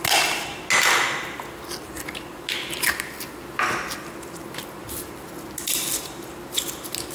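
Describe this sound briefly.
Plastic slime containers handled: irregular sharp clicks, taps and snaps of hard plastic cases and lids, a few with a short scrape or rustle after them, over a faint steady hum.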